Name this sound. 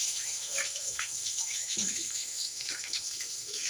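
water pouring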